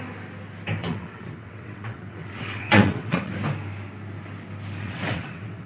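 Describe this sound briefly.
Hyundai traction elevator doors sliding shut.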